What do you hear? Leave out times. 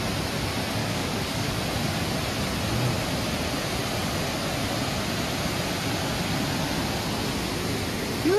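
Mountain stream water rushing steadily over rocks and small cascades.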